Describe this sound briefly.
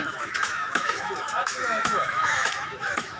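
Heavy fish-cutting knife chopping a trevally into steaks on a wooden block.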